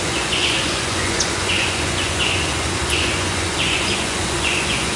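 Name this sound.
animal chirping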